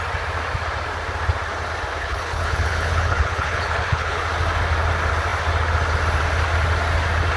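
Heavy diesel engines of a logging truck and a Caterpillar bulldozer pushing it, running steadily under load, growing a little louder about two and a half seconds in.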